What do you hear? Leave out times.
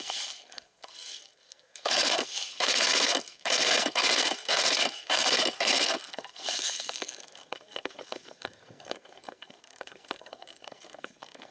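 Airsoft electric rifle firing full-auto.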